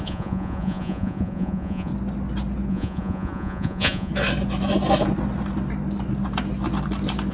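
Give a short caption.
Close-up eating sounds: quiet chewing with a few sharp clicks as sea-snail shells and a fork are handled, over a steady low hum.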